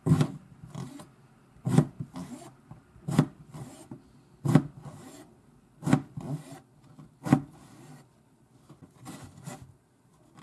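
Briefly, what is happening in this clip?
Kitchen knife cutting eggplant and carrot on a plastic cutting board, each stroke a sharp knock on the board.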